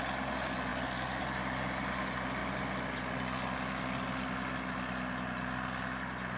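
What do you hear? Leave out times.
Yanmar YM3000 tractor's three-cylinder Yanmar 3T84 diesel running under load while towing a mini round baler through straw. The baler's mechanism adds a steady clatter.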